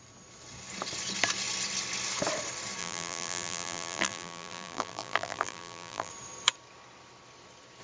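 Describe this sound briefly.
Actively fermenting beer fizzing under its thick foam cap.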